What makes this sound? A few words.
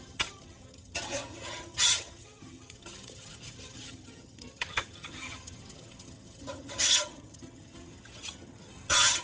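spatula scraping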